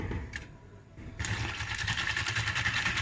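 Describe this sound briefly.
Sparkling water poured over ice into a plastic cup, a steady fizzing hiss with two brief pauses in the pour. A couple of light knocks of ice and cup come before the pour starts.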